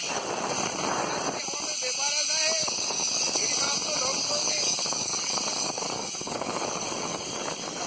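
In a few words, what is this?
wind noise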